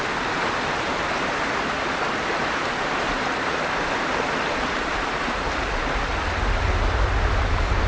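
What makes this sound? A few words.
stream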